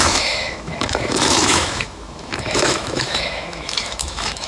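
Sticky glue-and-activator slime being kneaded and pulled off a plastic-covered table by hand: wet, crackly squelching, in two longer stretches over the first two seconds, then a sharp pop a little after two and a half seconds and a few small clicks.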